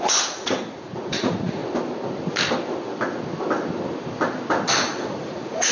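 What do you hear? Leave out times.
Sharp cracks of golf clubs striking balls in the driving-range bays, about seven loud ones and many fainter ones at irregular intervals, over a steady low background murmur.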